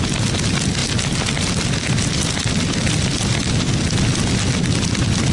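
Dense, irregular crackling with sharp clicks over a steady low rumble.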